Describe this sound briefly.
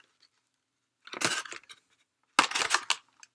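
Crinkling and rustling of a Funko Pop box and its packaging being handled, in three bursts with short pauses between them.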